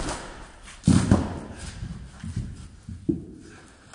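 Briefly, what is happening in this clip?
Heavy atlas stones landing on the floor after being taken over a wooden bar: a run of loud thuds, each ringing briefly in the metal shed.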